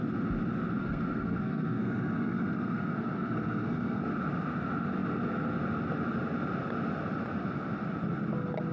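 Steady city street noise: the hum and rumble of passing traffic, with a single sharp click about eight and a half seconds in.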